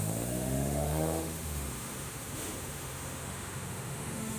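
Toyota Vios Gen 3 with an aftermarket Spoon-style silent muffler accelerating past, its deep, mellow exhaust note rising in pitch for about a second and a half. It then fades into steady road traffic noise.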